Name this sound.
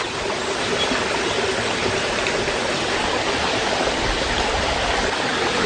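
stream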